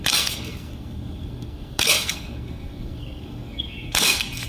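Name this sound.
air pistol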